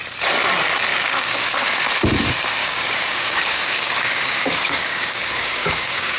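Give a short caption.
Sliced onions sizzling in hot oil in a stainless-steel pan, stirred with a metal spoon that clicks against the pan.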